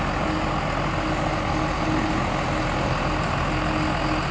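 Heavy diesel engine running steadily with a low, even rumble.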